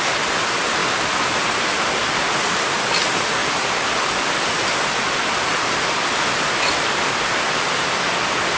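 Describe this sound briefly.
Chicken cutlets sizzling on a cast-iron grill grate over hot coals: a loud, steady hiss with an occasional faint tick.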